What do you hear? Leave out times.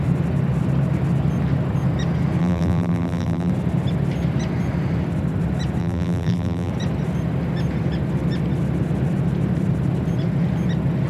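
Steady low hum of harbour background noise.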